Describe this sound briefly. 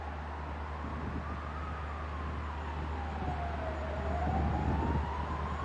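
An emergency-vehicle siren wailing slowly up and down.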